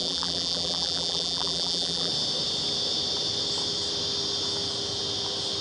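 Steady, high-pitched insect chorus, with a faint low steady hum coming in about halfway through.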